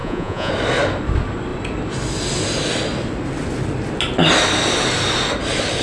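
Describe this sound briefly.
A person breathing hard through the open mouth, with a few heavy, noisy breaths out.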